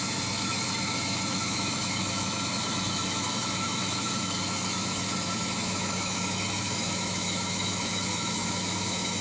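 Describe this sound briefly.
1953 Chevrolet 3100 pickup's engine running at a steady, somewhat high idle as the truck is moved a few metres forward.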